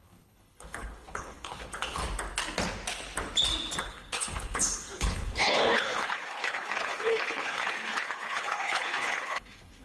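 Table tennis rally: a celluloid-type ball clicking off bats and bouncing on the table over and over, starting about half a second in. From about five and a half seconds in, spectators' voices rise loudly as the rally goes on.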